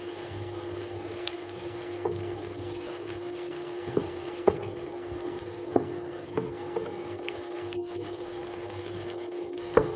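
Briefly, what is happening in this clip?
Sliced onions sizzling in coconut oil in a non-stick kadai, stirred with a wooden spatula that knocks and scrapes against the pan several times.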